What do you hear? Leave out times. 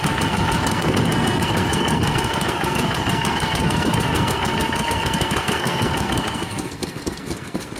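Vintage stationary engines running in turn: a rapid, even beat of sharp exhaust strokes first.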